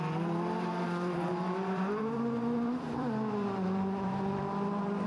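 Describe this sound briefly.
Several rallycross race cars running hard through a hairpin, their engines revving, shifting and changing pitch as they brake and accelerate.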